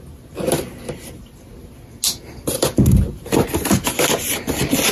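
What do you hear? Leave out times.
Cardboard and plastic action-figure packaging being opened by hand: a few faint handling sounds.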